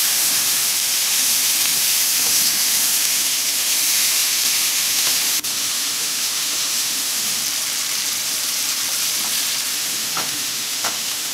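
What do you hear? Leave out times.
Lamb liver and chopped spring onions sizzling faintly in hot oil in a non-stick pan while being stirred with a wooden spatula.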